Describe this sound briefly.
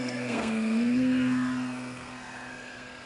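Radio-controlled model airplane taking off.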